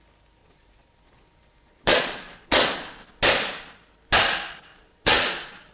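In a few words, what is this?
pistol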